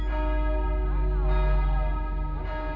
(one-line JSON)
{"title": "Aarau, Kirchplatz, Fountain, Bells, Schweiz - walk around the well", "date": "2016-06-30 11:54:00", "description": "Walk around the well, the bells are tolling, noon at Kirchplatz, people are starting to have lunch.", "latitude": "47.39", "longitude": "8.04", "altitude": "381", "timezone": "Europe/Zurich"}